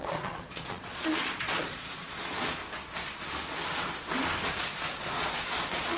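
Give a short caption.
Clear plastic bag crinkling and rustling, with cardboard box flaps scraping, as a packaged tripod is pulled out of its box. Irregular crackling throughout.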